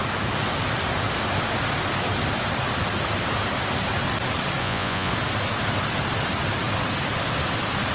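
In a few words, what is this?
waterfall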